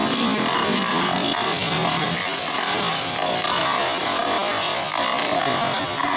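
Electric blender running with chunks of shredded red balls knocking about inside its plastic jar: a buzzing, rattling noise with irregular knocks that fades away near the end.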